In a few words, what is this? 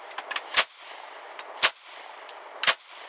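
pistol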